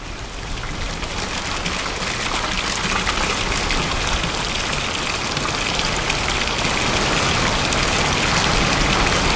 Florac, Manoir du Gralhon with a lot of wind
Florac, France, 14 July